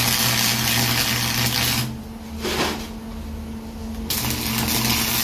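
Stick (arc) welding on a galvanized-steel exhaust resonator's end-cap seam: the arc crackles and hisses steadily, breaks off about two seconds in, and strikes again a couple of seconds later until it stops near the end.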